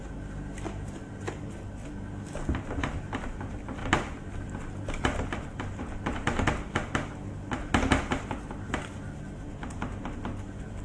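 Plastic-gloved hands rubbing a dry spice mix into raw chicken on a metal baking tray: irregular crackly rustling, squishing and light taps, busiest in the middle, over a steady low hum.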